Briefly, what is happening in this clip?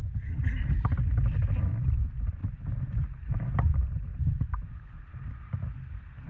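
Water lapping and splashing against the nose of a stand-up paddleboard as it is paddled along, with irregular sharp slaps over a constant low rumble.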